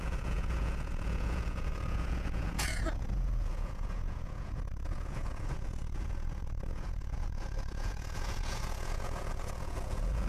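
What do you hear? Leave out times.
Steady low engine and road rumble inside a moving vehicle's cab at highway speed.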